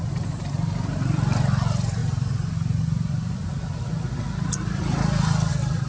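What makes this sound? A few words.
traffic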